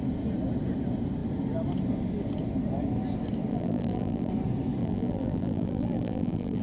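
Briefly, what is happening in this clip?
Steady low mechanical drone of an airport apron beside a parked jet, with a crowd talking.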